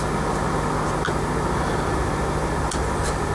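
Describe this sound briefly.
Push buttons on a Mastech MS7221 volt/mA calibrator clicking as they are pressed.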